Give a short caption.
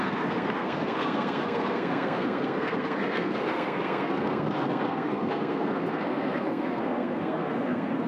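Jet engines of display jets flying past in formation trailing coloured smoke: a loud, steady rushing noise.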